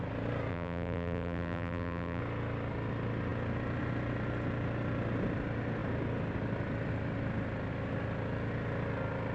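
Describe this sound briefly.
Small off-road engines running steadily at low, even speed: the vehicle carrying the camera close behind, and a Honda 50 minibike with its small four-stroke single-cylinder engine ahead.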